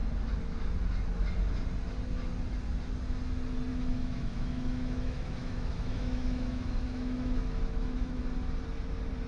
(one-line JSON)
{"title": "Ferry Engine Room, Feock, Cornwall, UK - Pulling Chains and Engine Room (Binaural Recording)", "date": "2013-03-05 15:00:00", "description": "A short binaural recording of the chain pulleys and the engine room, from inside the Estuary Ferry.", "latitude": "50.22", "longitude": "-5.03", "timezone": "Europe/London"}